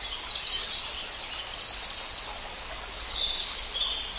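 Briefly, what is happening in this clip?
Small cage birds, canaries and finches, giving short, scattered chirps and calls over a steady background hiss.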